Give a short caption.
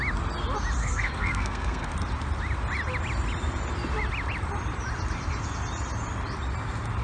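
Canada goose goslings peeping.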